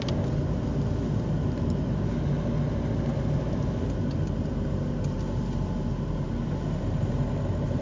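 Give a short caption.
A car driving along at a steady speed, heard from inside the cabin: an even rumble of engine and road noise.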